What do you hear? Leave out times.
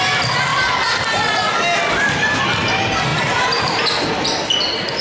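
A basketball being dribbled on a hardwood gym floor, with players' shoes squeaking and a crowd talking and calling out.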